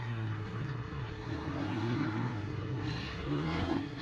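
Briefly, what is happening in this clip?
Motocross bike engines revving hard on a dirt track. The pitch climbs and drops again and again as the riders open the throttle and shift or back off through the corners, with more than one bike heard at once.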